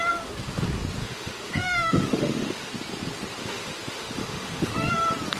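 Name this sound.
cat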